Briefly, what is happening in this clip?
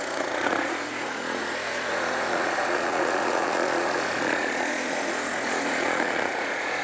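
JLD cordless reciprocating saw running without a break, its blade cutting through a thick block of wood.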